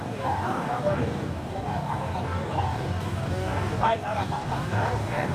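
People talking over one another, their words unclear, over a steady rumble of street traffic.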